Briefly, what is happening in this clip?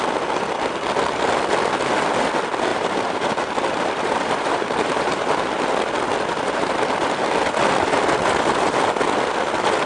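Steady wind rush over a camera mounted on a motorcycle riding at road speed, with the bike's running noise buried in it.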